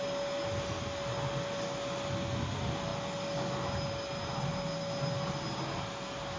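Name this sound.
vacuum cleaner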